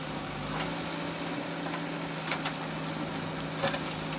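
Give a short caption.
JCB 3DX backhoe loader's diesel engine running steadily as the backhoe digs, its note shifting slightly a few times. Occasional sharp clanks from the digging arm and bucket.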